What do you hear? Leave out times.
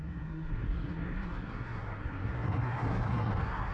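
Cars passing on the road alongside, several in turn, each swelling and fading, over a steady low rumble.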